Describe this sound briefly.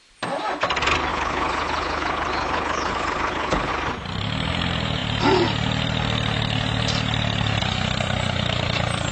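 Tractor engine running steadily.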